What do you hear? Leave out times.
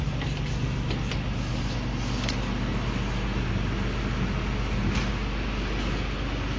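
A houseboat's engine running with a steady low hum.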